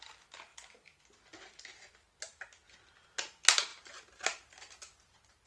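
Small hard plastic items being handled: a run of light clicks and rustles, with a few sharper clicks about three to four seconds in.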